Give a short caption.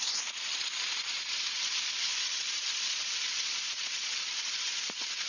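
Splash of water added to hot oil in a wok of stir-fried cucumber and shrimp, sizzling and crackling hard.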